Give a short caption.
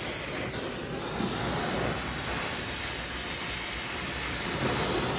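Brazing torch flame hissing steadily as it heats a copper refrigerant line joint at the indoor coil, growing louder and softer as the flame is worked around the joint.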